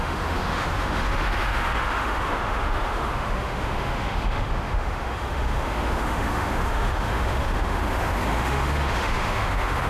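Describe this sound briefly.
City road traffic: a steady rumble of cars driving on a snow-covered road.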